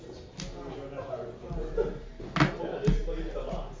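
Low talking with sharp knocks on a tabletop, a faint one early and two loud ones about half a second apart near the end.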